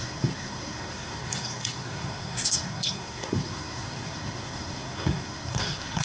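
Homemade glue slime squeezed, stretched and pulled apart by hand, giving off small sticky clicks and pops. They are faint and scattered at first, then a few louder ones come close together near the end. The slime is still a little sticky.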